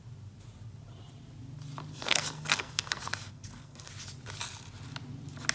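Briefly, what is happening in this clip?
Clear plastic parts bag crinkling and crackling as it is handled, in a run of irregular crackles.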